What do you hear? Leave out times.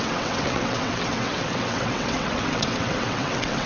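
Steady heavy rain falling and pattering on a window pane, with many small ticks of single drops striking the glass.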